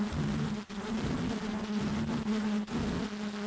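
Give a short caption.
Automatic nonwoven face-mask ear-loop machine running: a steady buzzing hum that drops out briefly again and again, with rapid clicking and clatter from its mechanisms.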